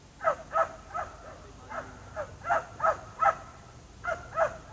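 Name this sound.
crow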